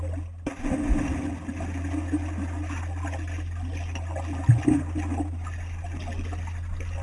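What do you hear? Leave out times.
Muffled underwater sound of water churning in a swimming pool as a dog paddles above, over a steady low hum, with a couple of brief low thuds.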